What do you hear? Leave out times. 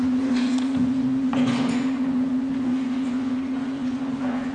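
Tuning fork on a wooden resonator box ringing after a mallet strike: one steady, nearly pure tone of about 256 Hz, slowly fading.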